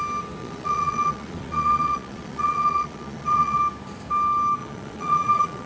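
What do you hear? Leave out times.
Backup alarm of a small snow-clearing utility vehicle.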